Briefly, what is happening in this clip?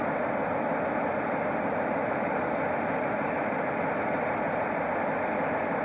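Diesel locomotive engine idling steadily, an even running sound with no change in pitch or level.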